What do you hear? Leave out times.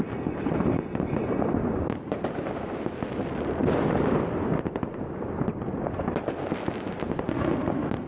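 Many fireworks and firecrackers going off at once across a city: a dense, unbroken barrage of bangs and crackling.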